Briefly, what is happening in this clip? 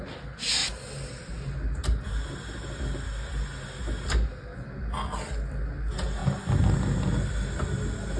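Clicks and knocks of handling at a gas stove.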